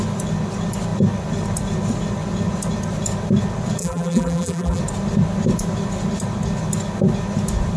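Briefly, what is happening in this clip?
Hand crochet with a long aluminium hook and strips of cloth.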